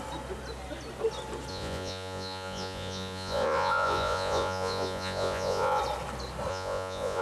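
A dog barking four times, the barks a second or two apart, starting about halfway through.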